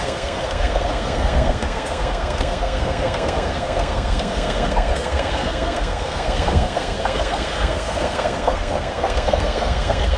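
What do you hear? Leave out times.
Union Pacific 4014 steam locomotive and its train running alongside, heard from a moving car: a continuous rumble with wheel clatter over a deep, steady drone.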